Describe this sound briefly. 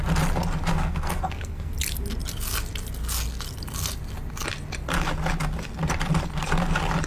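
Close-miked eating sounds of a person biting and chewing shawarma wrap and french fries.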